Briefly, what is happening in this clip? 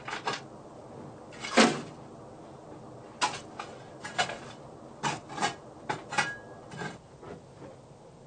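Irregular knocks, clatter and scrapes of hard objects being handled.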